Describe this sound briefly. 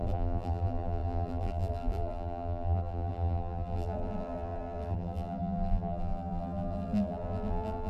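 BMW 325 Group A rally car's straight-six engine driven hard, heard from inside the cabin: the revs climb and drop again and again through gear changes and lifts for corners, over a heavy low drone, with occasional sharp knocks.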